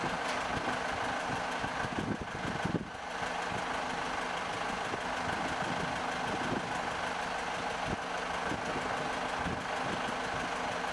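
Heavy machinery engine idling steadily, with a few faint knocks and a brief dip in level near three seconds in.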